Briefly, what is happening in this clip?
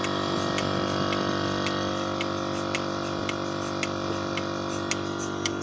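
Trolley milking machine running: its 0.75 hp electric motor and oil-type vacuum pump give a steady hum.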